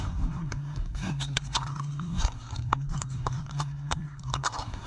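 An engine running nearby, its pitch climbing and then holding steady, easing off about two and a half seconds in, picking up again and dying away near the end. Close, sharp clicks and rustles of hands handling the bait and jig sound over it.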